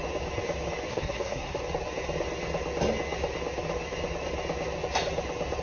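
KitchenAid tilt-head stand mixer running steadily on high speed, its beater whipping cake batter in the stainless steel bowl.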